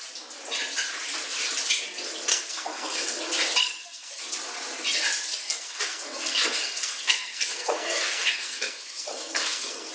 sound of farm marmalade kitchen, Poços de Caldas - Rabelo, Poços de Caldas - MG, Brasil - sound of farm marmalade kitchen
This soundscape archive is supported by Projeto Café Gato-Mourisco – an eco-activism project host by Associação Embaúba and sponsors by our coffee brand that’s goals offer free biodiversity audiovisual content.
Região Sudeste, Brasil, 7 April 2022